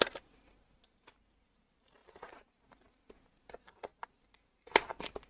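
Plastic trading-card pack wrapper crinkling and being torn open by hand, in scattered sharp crackles. The crackles are loudest just after the start and come again in a cluster near the end, with a short rasp of tearing in the middle.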